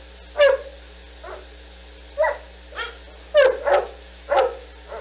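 A dog barking repeatedly: about nine short, sharp barks at uneven intervals, some coming in quick pairs.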